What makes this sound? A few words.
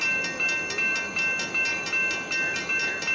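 crossing bell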